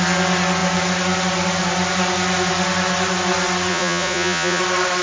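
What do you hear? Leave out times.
Quadcopter drone's propellers whirring in a steady buzz as it lifts off and hovers.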